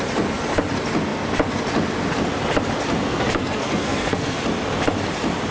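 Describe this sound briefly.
Multi-track sachet packing machine running.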